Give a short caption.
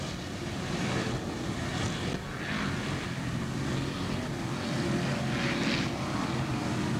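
Offshore racing powerboats running flat out, with a helicopter flying low alongside.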